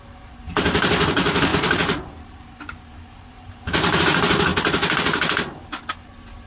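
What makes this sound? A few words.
metal scraping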